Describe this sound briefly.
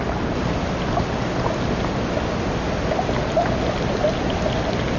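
Muffled underwater ambience picked up by a camera submerged in the sea: a steady low rumble of water with faint scattered pops and ticks.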